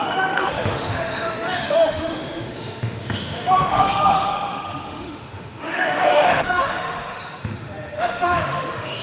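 Live basketball game sound in a gym: the ball bouncing on the court among sharp knocks, with players' shouts and calls that no words come through in, all echoing in the large hall.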